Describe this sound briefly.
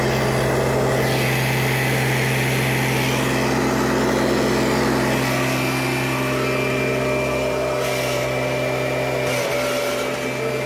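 A 1994 Kirby G4 upright vacuum cleaner running steadily, its motor giving a constant whine over a low hum.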